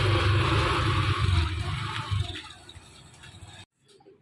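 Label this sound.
motor scooter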